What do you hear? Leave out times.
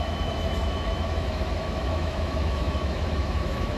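Metro subway train running on the rails.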